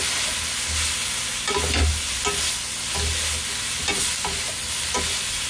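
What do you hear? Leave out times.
Sliced luffa (patola) squash and ground pork sizzling in a hot stir-fry pan while two wooden spatulas stir them, knocking and scraping against the pan at irregular intervals.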